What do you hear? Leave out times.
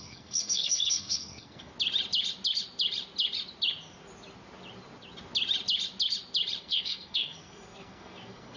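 Bar-winged prinia (ciblek) singing.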